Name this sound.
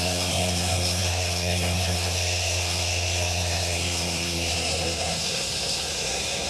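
electric motor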